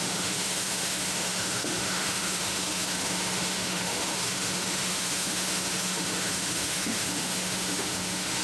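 Chicken and potato pieces sizzling in hot oil in a non-stick karahi while a spatula stirs them. The sizzle is a steady hiss, broken by a few light scrapes of the spatula against the pan.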